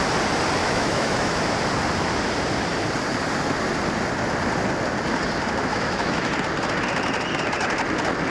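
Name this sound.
electric ducted fan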